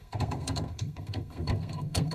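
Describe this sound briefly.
Rapid ratchety clicking and rattling of a water heater's plumbing valve being turned by hand.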